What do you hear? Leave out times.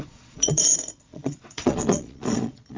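Small craft beads clinking and rattling against each other and against glass as they are handled and dropped into a glass jar, in several short bursts.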